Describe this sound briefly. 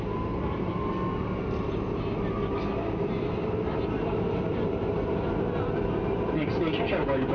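MRT Line 3 light-rail train heard from inside the carriage as it pulls out of a station.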